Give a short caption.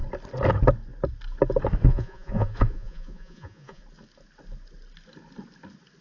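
Underwater ambience picked up through a camera housing on the sea floor.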